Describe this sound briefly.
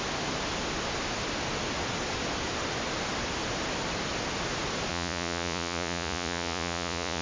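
A steady, even hiss of noise that never changes in level or character, with no distinct events in it.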